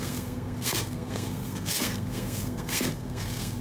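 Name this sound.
slime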